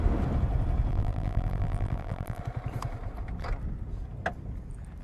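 Yamaha sport motorcycle's engine running at low revs while the bike rolls slowly over sand, fading as it slows. A few light clicks sound near the middle.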